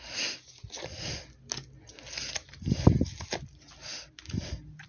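Tarot cards being shuffled and laid down, papery riffling and sliding in several short bursts, with a dull thump about three seconds in.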